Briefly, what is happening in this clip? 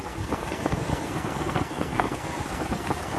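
Wind rushing over the microphone with the motorcycle's road and engine noise while riding at speed.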